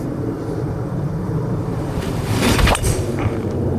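Golf driver swishing through the downswing, building for under a second, then one sharp crack as the clubface strikes the ball about three seconds in.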